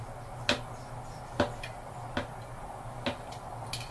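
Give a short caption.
Metal crinkle-cut dough cutter chopping down through a rolled dough log onto the tabletop.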